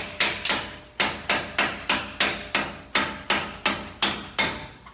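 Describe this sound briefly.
Hammer striking a screwdriver to drive out a front brake pad frozen in its caliper bracket because it no longer slides.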